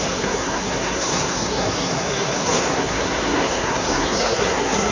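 Steady rushing of a small forest stream, with a few short high chirps over it. A thin, high, steady tone comes in near the end.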